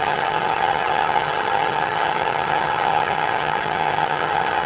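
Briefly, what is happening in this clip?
Hand-held gas torch flame and the steam jets of a homemade copper aeolipile hissing steadily while the aeolipile spins a set of RC helicopter rotors.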